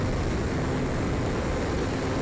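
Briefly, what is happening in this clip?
RC model airplane's motor and nose propeller running steadily in flight, heard from a camera on board the plane, with a low hum that fades in and out under loud, steady rushing air.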